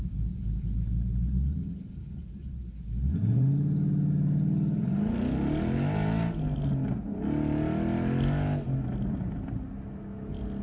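Ford Mustang Boss 302's 5.0-litre V8 idling, then pulling away hard about three seconds in. The exhaust note rises and falls through several gear changes, then settles to a steady cruise. It is heard from inside the cabin.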